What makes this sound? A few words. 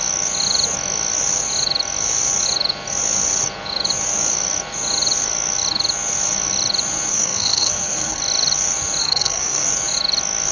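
cricket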